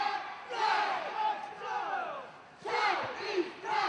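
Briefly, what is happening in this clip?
A cheer squad shouting a rhythmic chant in unison, some of it through megaphones, over crowd noise.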